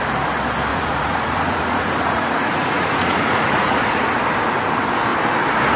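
Steady road traffic noise from passing cars, a constant hiss of tyres and engines that swells slightly near the end.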